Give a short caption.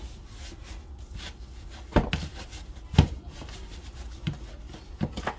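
Hands turning raw turkey legs and wings over and rubbing seasoning into them: soft rubbing with irregular taps and knocks.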